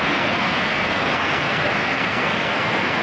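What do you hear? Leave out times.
Shallow rocky mountain river rushing over boulders in white-water rapids: a steady, loud rush of water.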